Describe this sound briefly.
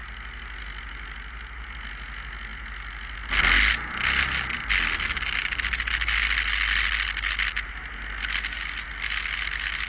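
Several motorcycles running at low parade speed, their engines a steady low rumble under a rushing noise.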